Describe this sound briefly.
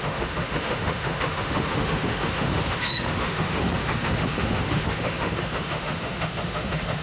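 Case steam traction engine working under load as it hauls a large gang plow: a steady rumble and steam hiss with the plow rattling, and a few sharp clicks late on.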